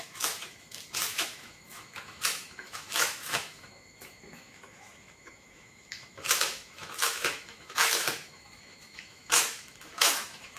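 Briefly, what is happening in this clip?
Thin, crisp flatbread crunching as it is bitten and broken: clusters of sharp, crackling snaps, with quieter stretches of softer chewing crunches between them.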